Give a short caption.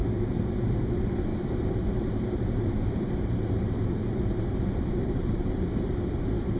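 Thrush crop-dusting airplane's engine and propeller running in a steady, loud drone, heard from inside the cockpit.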